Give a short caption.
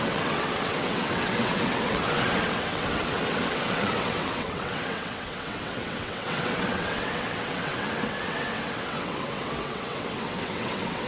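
Heavy rain and wind of a hurricane, a steady loud hiss.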